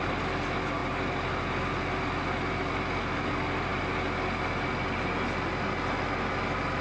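Large truck engine idling steadily, an even hum with no change in speed.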